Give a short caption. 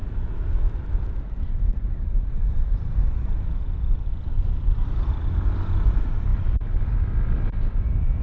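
Steady low wind rumble on the camera microphone over a motor scooter running along the road while riding.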